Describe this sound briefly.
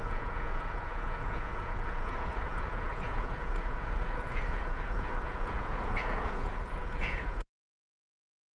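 Wind rushing over the microphone and knobby fat tires on pavement at about 40 mph, with the steady whine of a Bafang Ultra Max 1000 W mid-drive motor at full power.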